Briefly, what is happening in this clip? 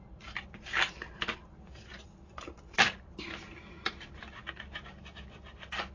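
Paper and card being handled on a craft table: scattered soft taps and rustles, a few of them sharper, over a faint steady low hum.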